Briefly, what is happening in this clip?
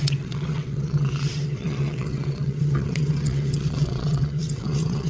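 Domestic cat purring steadily while it is stroked on the head, with a few faint clicks.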